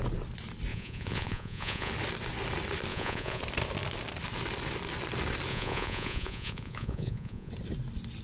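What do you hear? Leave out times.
Hands squeezing and crumbling loose powdered gym chalk and packing it back into balls: a continuous crunchy crackle with many sharp crisp crunches, easing off briefly a couple of times.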